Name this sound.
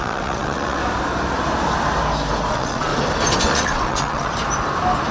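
engine noise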